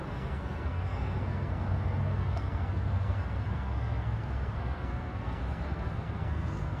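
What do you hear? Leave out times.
Steady low rumble of outdoor background noise, with no distinct event standing out.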